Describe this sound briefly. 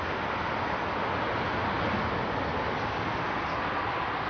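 Jet engines of a taxiing Lufthansa Airbus A320neo at low thrust, a steady, even rumbling hiss.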